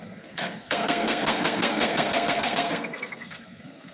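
A power tool chattering in quick, even pulses, about six a second, against the sheet-metal floor panel. It pauses briefly just after the start and stops about three seconds in.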